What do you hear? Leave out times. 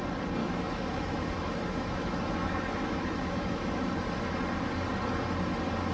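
Steady rushing noise with a fluctuating low rumble: wind on the microphone outdoors.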